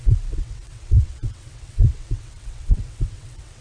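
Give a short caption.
Human heartbeat picked up through an analogue stethoscope's chest piece by a lavalier microphone pushed into its rubber tubing.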